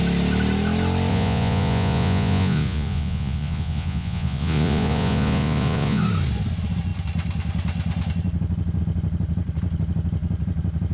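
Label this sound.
engine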